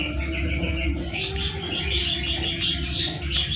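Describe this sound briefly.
Javan munia × society finch hybrid nestlings chirping in quick runs of short, high notes while a hand takes them from the nest, over a steady low hum.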